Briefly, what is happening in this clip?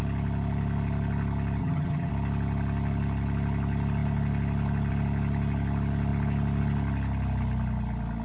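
BMW G87 M2's twin-turbo S58 inline-six at cold-start high idle with the exhaust valves open. It plays through the stock rear exhaust, with a Dinan mid pipe that deletes both resonators.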